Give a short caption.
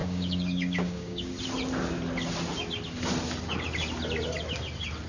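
A brood of two-week-old chicks, Cornish meat chicks and egg-layer chicks, peeping in a continual scatter of short high chirps. Underneath runs a low steady tone that shifts pitch in steps.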